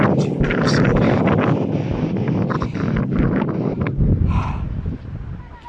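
Wind buffeting a phone's microphone in a rough, rumbling rush that eases off over the last two seconds.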